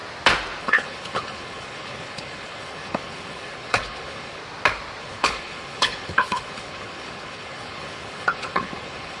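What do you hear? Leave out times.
Firewood being split into kindling on a wooden chopping block: about fifteen sharp, irregularly spaced chops of a blade into wood, some with a brief ring.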